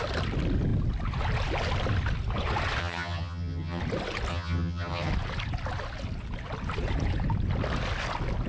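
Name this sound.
water splashing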